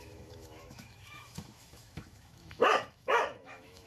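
Puppies barking: two short, sharp barks about half a second apart near the end.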